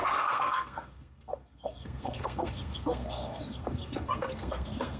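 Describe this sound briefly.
Young chicks peeping rapidly and continually, mixed with a hen's clucking.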